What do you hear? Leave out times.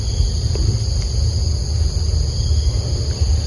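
Insects calling in a steady high-pitched chorus over a constant low rumble, with a few sharp clicks scattered through.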